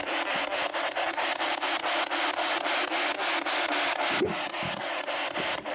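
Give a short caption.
Spirit box sweeping through radio stations: a steady hiss of radio static, chopped into rapid, even pulses.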